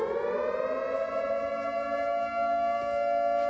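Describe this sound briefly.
Air-raid siren wailing.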